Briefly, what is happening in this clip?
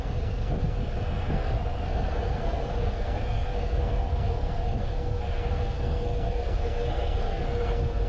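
Wind buffeting the microphone on a Brompton folding bike ridden fast downhill, over a steady droning hum, with a few light clicks and rattles.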